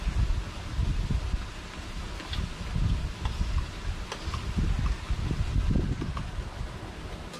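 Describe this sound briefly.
Spoons clicking lightly now and then against ceramic plates during a meal, over a steady background hiss.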